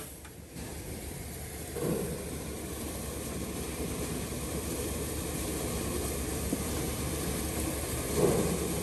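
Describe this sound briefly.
Tractor-powered maize sheller running steadily while shelled kernels pour out.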